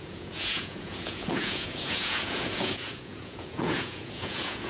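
Thuds of a body and hands hitting a foam judo-style mat as a partner is taken down and pinned in an aikido ikkyo: three sudden thuds, the middle one weaker, with softer rustling between.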